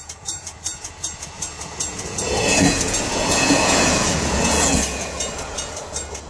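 TrainOSE MAN diesel railcar passing a level crossing at close range: its engine and wheels build to a loud rush about two seconds in, with a few heavy thuds as the wheels cross, then fade as it draws away. The crossing's warning signal dings rapidly, about four to five strokes a second, before and after the loudest part.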